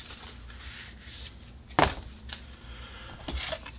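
Oracle cards handled by hand: faint rustling and sliding of card stock, with one sharp tap about halfway through and a few small ticks near the end.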